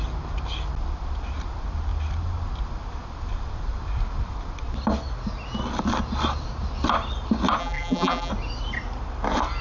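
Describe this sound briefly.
Kitchen knife chopping vegetables on a board.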